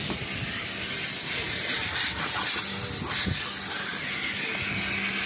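Steady hiss of a car wash vacuum hose drawing air, with a constant low motor hum under it.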